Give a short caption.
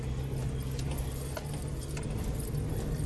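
Vehicle engine drone and road rumble heard from inside a vehicle driving a rough dirt mountain road, with scattered bumps and rattles.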